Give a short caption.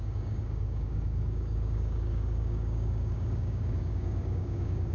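Semi truck's diesel engine and drivetrain running under way, heard from inside the cab as a steady, loud low rumble.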